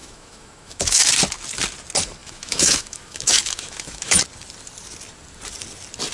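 Rustling and scraping bursts with a few sharp knocks as a wooden log is handled and lifted, loudest between about a half and four seconds in, then fainter rustling near the end.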